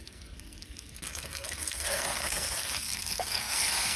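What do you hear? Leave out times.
Beef steak sizzling in hot oil in a frying pan over a wood fire, pressed down with a wooden spatula.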